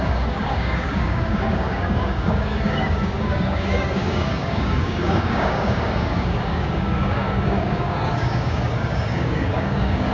inside a big store in the manga department movie and game automats sounds everywhere
international city scapes - social ambiences